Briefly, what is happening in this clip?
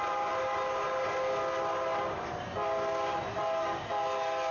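Amtrak P40DC diesel locomotives' air horn sounding as the train approaches.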